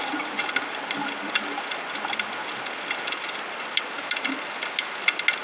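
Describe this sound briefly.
Underwater sound of a scuba diver's regulator exhaust.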